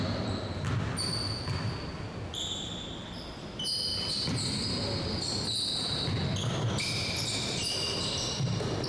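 Basketball play on an indoor court: the ball bouncing, with many short, high sneaker squeaks on the floor throughout.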